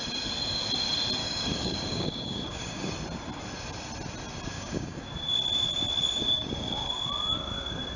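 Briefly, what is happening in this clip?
Passenger train coaches rolling past on curved track, their wheels rumbling on the rails with long, high-pitched squeals from the wheel flanges.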